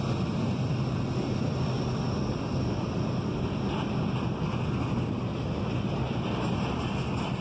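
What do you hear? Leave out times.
CSX freight train's diesel locomotive sounding its air horn.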